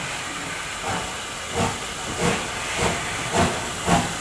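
Southern Railway S15 class 4-6-0 No. 825 steam locomotive pulling away slowly: six exhaust beats over steady steam hiss. The beats come a little faster as it picks up speed, and the last is the loudest.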